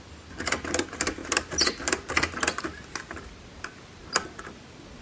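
Ratchet strap being cranked tight: a quick, uneven run of metal clicks for about two and a half seconds, then a few single clicks.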